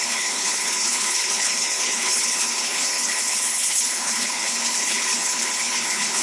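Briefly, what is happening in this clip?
Large sawmill band saw running steadily while wood is fed through its blade: a loud, unbroken sound with a strong high hiss.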